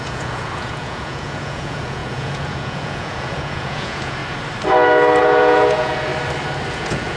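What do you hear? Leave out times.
Diesel train horn of a departing Metra commuter train sounding four blasts, long, long, short, long: the standard signal for approaching a grade crossing. A steady low rumble of the moving train runs under it.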